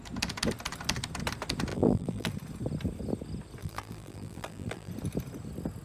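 A runner's shoes striking an asphalt road in a steady stride, with a flurry of sharp clicks about half a second in.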